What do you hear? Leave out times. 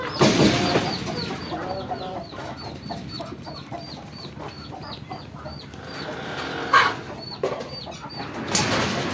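Chickens clucking.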